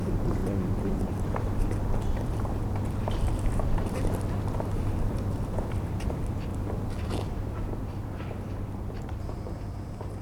Berlin: Vermessungspunkt Friedel- / Pflügerstraße - Klangvermessung Kreuzkölln ::: 31.10.2013 ::: 23:56